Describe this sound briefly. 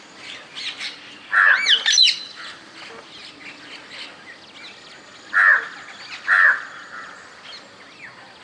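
Indian ring-necked parakeet calling.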